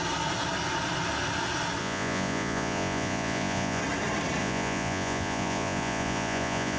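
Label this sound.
machine noise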